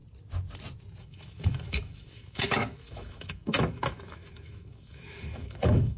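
Irregular knocks, clicks and scrapes of gloved hands and a tool working at an electrical connection box inside a kitchen cupboard, with a louder thump about five and a half seconds in.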